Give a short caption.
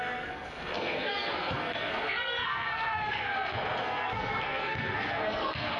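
Basketball game in a gym: a ball bouncing on the hardwood court, sneakers squeaking, and players and spectators calling out, all echoing in the large hall.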